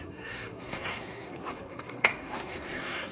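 Light handling noises and a few small clicks from a plastic parmesan cheese shaker being picked up and opened, with one sharper click near the end.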